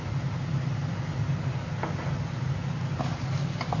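Steady low machine hum, with a few light knocks of a spatula against a nonstick pan in the second half.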